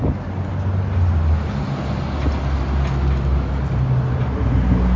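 A car engine running steadily with a low hum, its pitch shifting slightly now and then.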